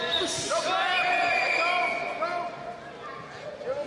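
Several voices shouting over one another in a large hall, loudest in the first two seconds and then tailing off.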